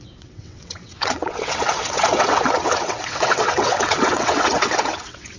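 Hand splashing and swishing rapidly in water, washing the mud off a toy. The splashing starts about a second in, stays loud, and dies away near the end.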